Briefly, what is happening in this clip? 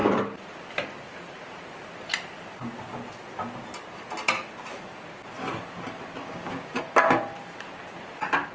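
Metal hand tools clinking and knocking on an old diesel engine as it is taken apart: spanners and sockets working bolts loose and being set down.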